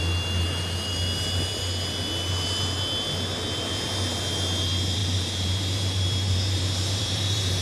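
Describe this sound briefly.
Jet aircraft engine noise: a loud, steady roar with a high whine that rises slowly in pitch.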